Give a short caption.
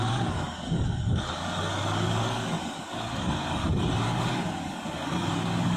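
Kubota M6040SU tractor's diesel engine running while plowing, its pitch rising and falling with the throttle.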